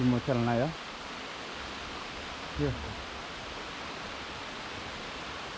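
Steady rush of flowing water at a dam: an even hiss that neither rises nor falls, with two short spoken words over it.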